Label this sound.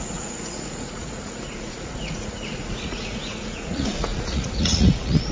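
footsteps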